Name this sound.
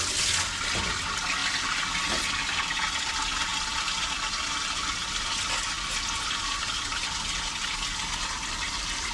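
running water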